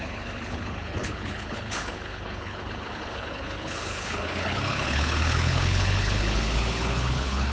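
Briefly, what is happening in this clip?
Engine of a red double-decker bus running steadily.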